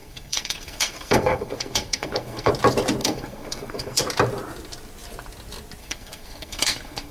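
Plastic parts of a transforming robot figure clicking, tapping and rubbing as panels are slid and tabbed into place by hand, with a sharper click about four seconds in and another near the end.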